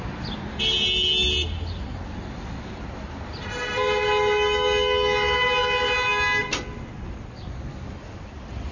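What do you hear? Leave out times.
Street traffic noise, with two vehicle horn honks.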